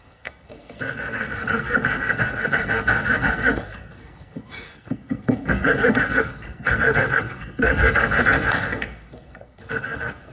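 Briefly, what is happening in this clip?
Coping saw cutting the waste out of a dovetail socket in timber.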